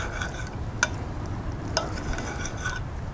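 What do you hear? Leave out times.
Knife and fork cutting through a cooked ribeye steak on a ceramic plate: faint sawing, scraping strokes with a few light clicks of metal on the plate.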